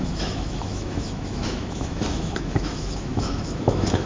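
Marker pen writing on a whiteboard: a quiet series of short, scratchy strokes.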